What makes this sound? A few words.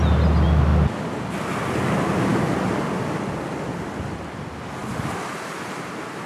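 ocean waves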